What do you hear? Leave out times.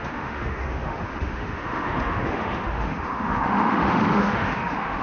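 A passing vehicle.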